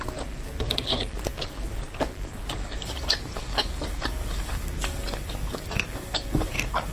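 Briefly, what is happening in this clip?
Close-miked chewing of bakso meatballs in chili broth, with many irregular wet mouth clicks and smacks.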